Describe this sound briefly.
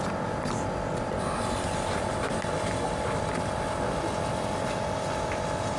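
Lit fuse of a firework salvo fizzing faintly on its stick as it burns down before launch.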